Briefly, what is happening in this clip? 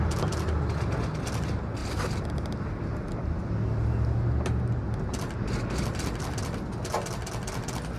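Busy street ambience: steady traffic noise with indistinct voices and scattered sharp clicks.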